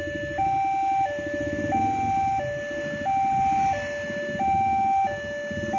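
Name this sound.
crossing alarm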